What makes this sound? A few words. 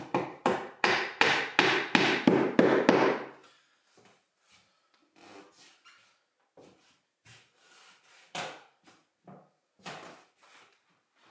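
staple gun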